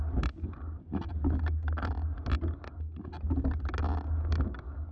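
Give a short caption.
Racing single scull under way, heard from a camera mounted on the boat: water rushing and splashing around the hull and oar blades, with frequent sharp knocks from the oars and rigging, over a steady low rumble.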